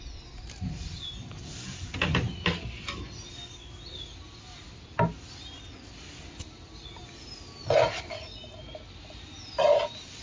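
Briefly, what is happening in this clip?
A spatula stirring a stir-fry in a nonstick electric skillet. Irregular scrapes and knocks against the pan come about a dozen times over a faint sizzle.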